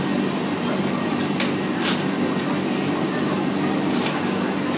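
Steady supermarket background noise: a constant hum with faint indistinct voices, and three brief swishes about one and a half, two and four seconds in.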